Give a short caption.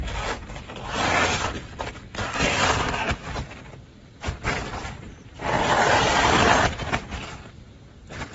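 A sheet of paper towel being sliced against the freshly sharpened edge of a chef's knife as a sharpness test.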